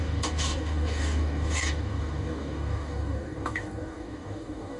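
Metal spoon clinking and scraping against a stainless steel pot of cooled broth while lifting off congealed fat: a few light clinks, over a low hum that fades out about three seconds in.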